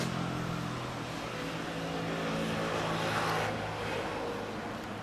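Honda X4's four-cylinder engine idling steadily. About three seconds in, a car passes on the street and adds a rushing swell.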